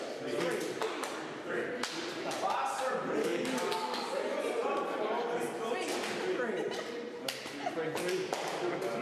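Several people talking and laughing at once, with scattered sharp hand claps and slaps coming irregularly throughout from a gesture-based counting game.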